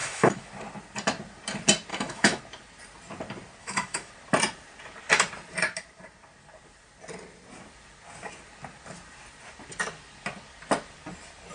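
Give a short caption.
Metal corner clamps and a wooden frame being handled on a wooden workbench: a run of irregular sharp clinks and knocks as the clamps are set down and fitted onto the frame's corners.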